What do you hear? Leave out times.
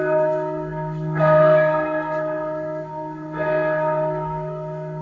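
Neumünster church bells ringing together in a full peal, several pitches overlapping with long humming tones.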